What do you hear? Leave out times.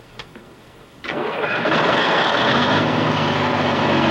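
A few short knocks.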